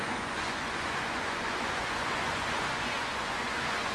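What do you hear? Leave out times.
Steady roar of street traffic, cars running along a city avenue, with no distinct events standing out.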